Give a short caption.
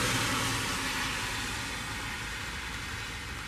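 Cars passing on a rain-wet road.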